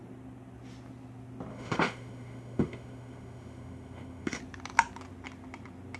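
Clear plastic syringe barrels and plungers handled and fitted together, giving a short rattle, a knock and a run of light plastic clicks. A steady low hum runs underneath and cuts off suddenly near the end.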